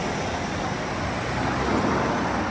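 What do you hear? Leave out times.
Sports car engines on a city street: one car accelerates hard past, its pitch stepping up through the gear changes.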